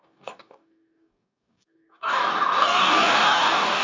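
A brief click, then about two seconds in an electric food processor starts up and runs steadily, its blade chopping fresh herbs, garlic and shallot.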